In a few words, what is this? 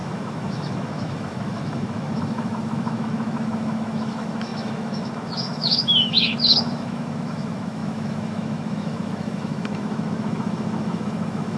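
bird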